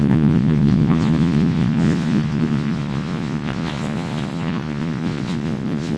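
Motorcycle riding in the rain: wind rushing over the microphone as a loud, steady low rumble.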